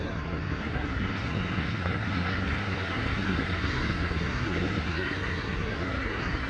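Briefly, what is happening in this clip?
Amtrak's eastbound California Zephyr passenger train passing at full track speed.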